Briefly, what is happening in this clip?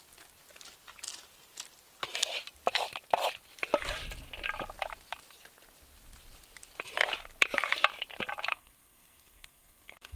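Crunchy bites and chewing of crisp food, in four bursts of crackling crunches with short quieter pauses between them.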